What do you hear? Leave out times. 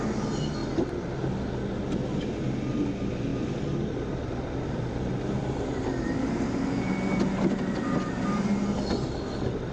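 Diesel engines running steadily.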